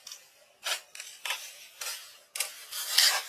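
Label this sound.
palm leaves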